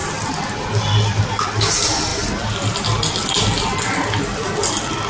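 Egg and vegetable batter sizzling faintly as spoonfuls go into hot oil in the cups of a gunta ponganalu (paniyaram) pan, with a few light clicks of the steel spoon.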